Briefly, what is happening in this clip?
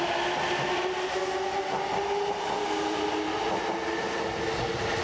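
E233-5000 series electric train accelerating away from a station.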